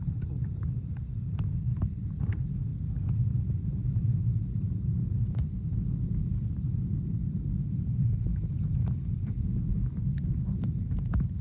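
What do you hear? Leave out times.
Underwater sound picked up by a submerged camera.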